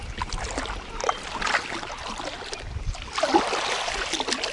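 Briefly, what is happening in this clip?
Kayak paddling: water splashing and dripping off the paddle, with light knocks.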